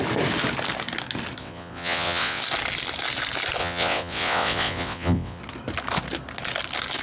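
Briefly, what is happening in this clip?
Foil wrappers of Topps baseball card packs crinkling and tearing as they are ripped open by hand, in irregular bursts with short pauses between packs.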